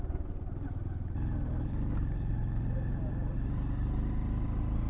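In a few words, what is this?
motorcycle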